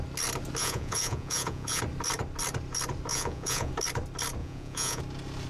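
Ratchet clicking in a quick, even rhythm, about four clicks a second, as a three-point crimper is cranked down to crimp a copper lug onto a heavy battery cable.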